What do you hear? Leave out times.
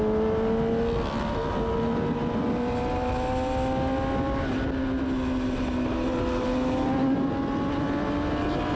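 Sport motorcycle engine heard from on board while riding at road speed, with wind noise underneath. The engine note climbs slowly in pitch and drops back at several gear changes.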